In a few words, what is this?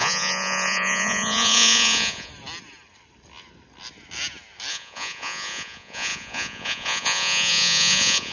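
RC car engine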